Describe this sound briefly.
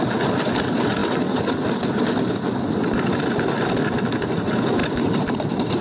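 Wind noise on the microphone of a payload camera descending under parachute.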